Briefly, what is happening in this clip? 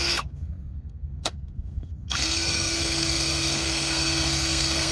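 Handheld power drill running steadily with a small bit, drilling a pilot hole into a broken steel bolt in a truck air dryer housing.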